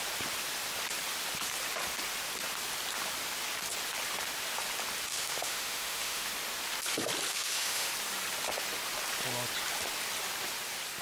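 Outdoor lakeshore ambience: a steady rushing hiss with scattered small clicks and knocks, and a louder burst of knocking and rustling about seven and a half seconds in. The sound fades out at the end.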